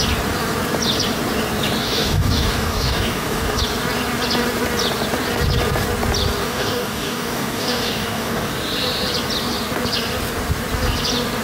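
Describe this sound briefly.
Bees buzzing faintly in a steady, wavering hum, over a continual run of short high chirps, with a few soft low thumps now and then.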